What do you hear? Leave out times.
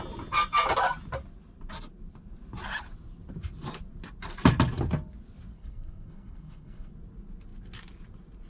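Knife clicking and knocking against a cutting board as a banana is sliced lengthwise into thin strips.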